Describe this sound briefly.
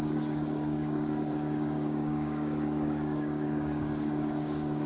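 Outboard motor driving an inflatable boat at a steady speed, a constant even-pitched engine note over the rush of water along the hull.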